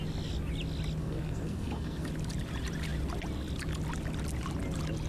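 Steady low hum of a fishing boat's motor, with water lapping and small clicks and knocks against the hull, and a few short bird calls.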